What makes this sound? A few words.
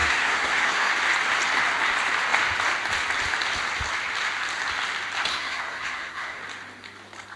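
audience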